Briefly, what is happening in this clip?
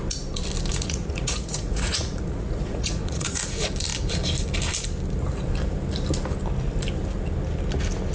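Biting and chewing spicy mantis shrimp, the shells crunching and cracking in irregular clusters of crisp clicks.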